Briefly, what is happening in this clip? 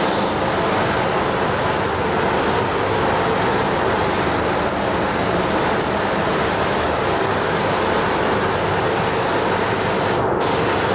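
Compressed-air paint spray gun hissing steadily as clear coat is sprayed onto a plastic car bumper.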